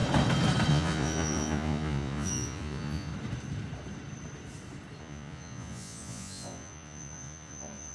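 Bilevel commuter train coaches rolling past and slowing to a stop, wheels rumbling on the rails with a thin high squeal of braking from about half a second in. The rumble fades steadily as the train loses speed.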